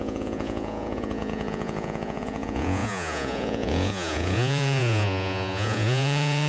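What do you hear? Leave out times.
Husqvarna T345 chainsaw cutting through branches at high revs, its pitch wavering as the chain bogs and frees in the wood.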